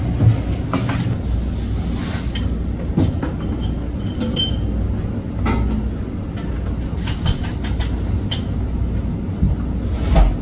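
Steady low hum and rumble of kitchen machinery, with scattered light clinks and taps from a spoon, a jar and glassware as salmon roe is spooned into glasses.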